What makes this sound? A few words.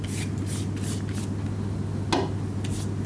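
pastry brush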